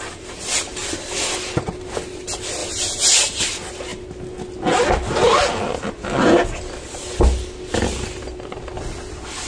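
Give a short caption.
Zipper on a fabric tool case being pulled open around its edge in a series of scratchy strokes.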